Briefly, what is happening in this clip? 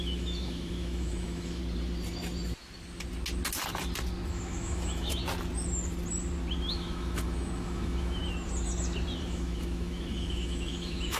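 A plastic tofu tray being handled.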